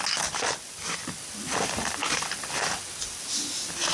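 Small plastic Littlest Pet Shop toy figures handled and set down, with a quick cluster of taps and clicks in the first second and a few single taps after.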